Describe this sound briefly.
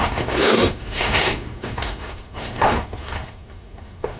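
Bible pages being leafed through: an irregular run of short paper rustles and flicks.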